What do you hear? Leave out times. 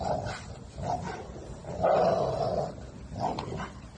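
American Bully growling in three drawn-out bursts.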